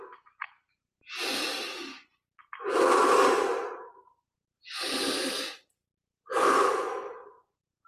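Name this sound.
breathing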